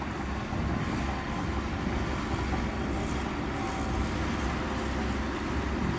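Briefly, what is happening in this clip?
Heavy earthmoving machinery running, diesel engines rumbling steadily.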